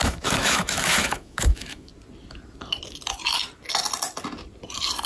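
Crunchy food being chewed close to the microphone: a dense run of crisp crunches for about two seconds, then sparser, separate crunches.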